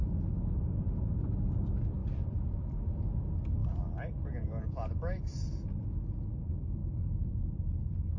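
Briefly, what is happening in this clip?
A 2012 Porsche Cayenne S's 4.8-litre V8 accelerating through the gears, heard from inside the cabin.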